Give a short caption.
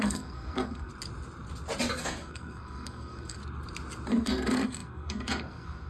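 Plastic toilet fill-valve parts being handled and set down on a porcelain tank lid: scattered irregular clicks and light knocks, a few of them louder.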